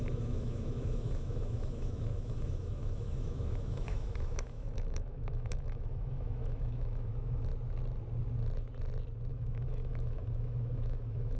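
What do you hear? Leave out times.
Steady low rumble of a moving bicycle's ride picked up by a GoPro on a rigid seat mount: wind on the microphone and road vibration from tyres on asphalt.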